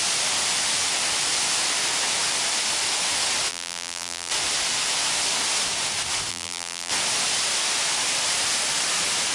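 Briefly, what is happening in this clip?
Waterfall's falling water rushing loudly and steadily.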